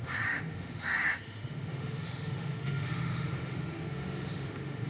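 A crow cawing twice in quick succession, two short harsh calls, over a steady low hum.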